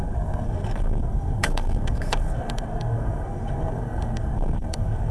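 Steady low rumble of road and wind noise from a moving car at highway speed, with a few sharp clicks about one and a half seconds in.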